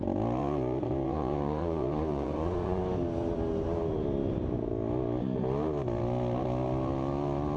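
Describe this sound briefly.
Onboard sound of a mini bike's small single-cylinder engine racing around a motocross track under hard throttle. The revs climb and drop again and again as the rider shifts and rolls off for corners.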